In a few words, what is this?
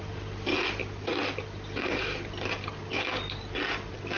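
chewing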